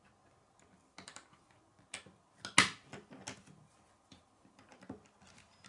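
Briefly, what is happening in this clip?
K'nex plastic rods and connectors being handled and snapped together.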